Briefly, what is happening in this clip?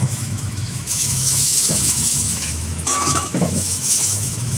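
Thin plastic bags rustling as fish is bagged.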